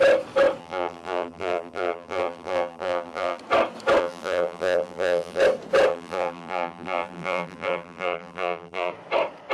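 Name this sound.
model train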